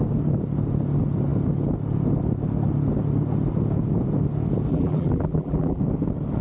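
Motorcycle engine running at a steady cruising speed, a constant low hum, with wind buffeting the microphone.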